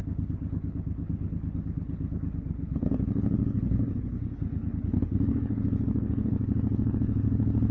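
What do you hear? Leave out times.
Triumph Scrambler 1200 XC's 1200 cc parallel-twin engine running at low, steady revs while the bike rolls slowly.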